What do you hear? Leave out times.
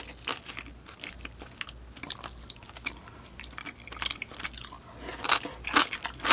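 Close-miked chewing of curry rice, with wet mouth clicks and small crunches.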